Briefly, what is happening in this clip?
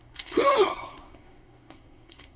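Foil trading-card booster pack crinkling and tearing as it is opened by hand and the cards are slid out.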